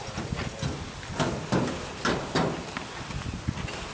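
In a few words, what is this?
baseball bat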